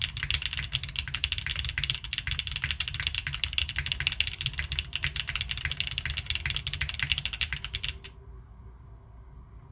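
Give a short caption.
Fast, continuous typing on a Fukuro custom mechanical keyboard: top-mounted polycarbonate plate, stock Leobog Standard Brown tactile switches and GMK keycaps.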